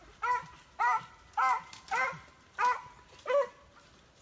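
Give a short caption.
Beagles giving voice on a rabbit's scent.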